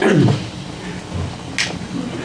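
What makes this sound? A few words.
throat clearing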